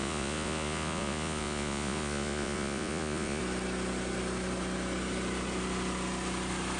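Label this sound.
engine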